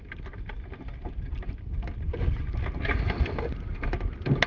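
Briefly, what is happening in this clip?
Iceboat underway on lake ice.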